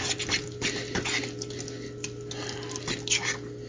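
A fork stirring thick cheese grits in a stainless steel saucepan: soft, irregular wet squelches with light clicks.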